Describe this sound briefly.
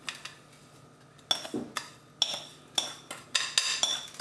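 A spoon scraping and clinking against a glass mixing bowl as a coarse salt-and-sugar cure is scooped and tipped out.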